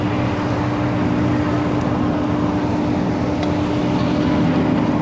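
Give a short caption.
Reims-Cessna FTB-337G's two piston engines and propellers, one pulling at the nose and one pushing at the tail, droning steadily with one held tone as the aircraft touches down and rolls out.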